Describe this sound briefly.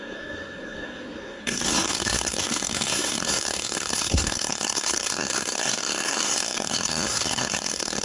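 A faint steady hum.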